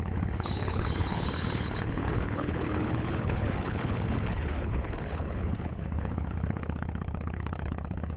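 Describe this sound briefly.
Harley-Davidson Street Rod 750's liquid-cooled Revolution X V-twin running through its exhaust.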